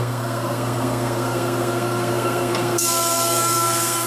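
Jet JP-208HH 20-inch planer running with a steady hum and whine. About three seconds in, a hiss joins as a board feeds into its helical cutterhead and is planed.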